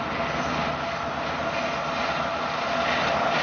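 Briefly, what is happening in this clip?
Norfolk Southern diesel-electric freight locomotives approach and pass close by, with engine and wheel noise.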